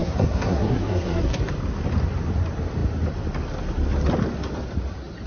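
Ford 4x4 running slowly over a rough dirt track, heard from inside the cab: a steady low rumble from the engine and tyres, with scattered knocks and rattles as the body and suspension take the bumps.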